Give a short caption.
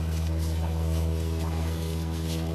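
A steady, low machine hum that holds one even pitch, with a few faint brief crackles over it.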